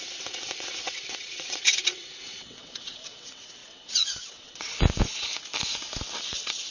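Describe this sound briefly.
Pneumatic cut-off tool cutting the rusty sheet-steel wheel arch of a Karmann Ghia, heard faintly as a steady high hiss.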